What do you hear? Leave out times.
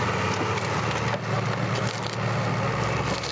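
Engine of a heavily modified Suzuki Samurai off-roader running steadily as it climbs onto a wrecked car, over crunching and cracking of the car's crumpling bodywork.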